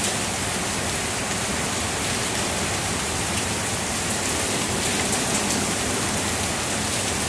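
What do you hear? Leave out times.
Heavy rain falling steadily: an even, unbroken hiss with scattered patter of drops.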